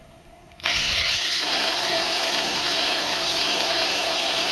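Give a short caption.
Cordless drill boring bolt holes into a plastic radiator support. A few short trigger pulses.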